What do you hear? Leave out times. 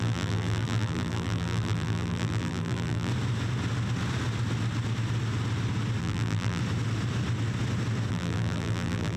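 Rolls-Royce Merlin piston aero engines of a WWII propeller warbird running on the ground during a taxi run.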